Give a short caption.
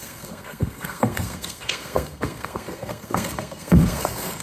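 Cardboard shipping box being opened and unpacked by hand: irregular knocks and rustling of the flaps and contents.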